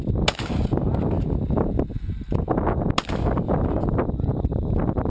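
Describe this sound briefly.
Shotgun reports at a clay-target range: about eight sharp shots.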